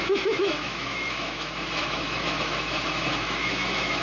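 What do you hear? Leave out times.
Oster countertop blender motor running steadily at speed, pureeing tomatillos and green chiles into a smooth green salsa.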